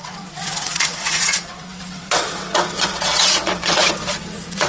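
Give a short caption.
Droppings tray being fitted into the base of a round wire bird cage: a run of sharp clicks, knocks and short rattles of the tray against the cage's bars and rim.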